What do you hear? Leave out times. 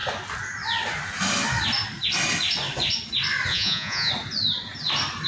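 Munias chirping in quick series of short, high, downward-sliding notes, with crows cawing at times.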